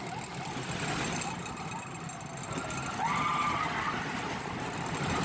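Roller coaster train running along its track with a steady rushing rumble, and a rider's brief high cry about three seconds in.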